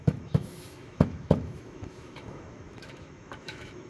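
Mason's hammer tapping a marble strip down into a bed of wet mortar: four dull knocks in two pairs in the first second and a half, then a few lighter clicks.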